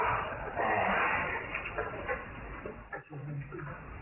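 Soft laughter, in bursts that die away over a few seconds.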